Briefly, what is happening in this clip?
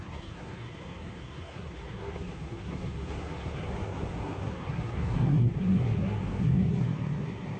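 Truck engine running, heard from inside the cab in slow traffic.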